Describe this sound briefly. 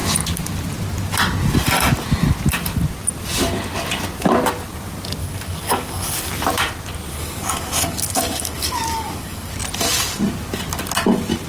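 Scattered light clicks and taps of small parts being handled: wires and terminal screws being worked into a plastic 110 V replacement plug, its body and metal prongs knocking now and then on the bench.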